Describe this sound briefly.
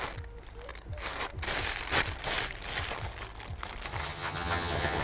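Plastic bags crinkling and rustling in irregular handfuls as packaged clothes are rummaged through and pulled out, with sharp crackles throughout.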